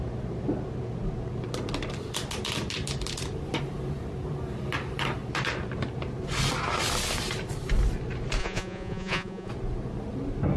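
Unpacking a new MacBook: sharp crackling clicks as its protective paper wrap is peeled off and the laptop is handled, in several quick clusters, with a longer rustle a little past the middle as the wrap comes away.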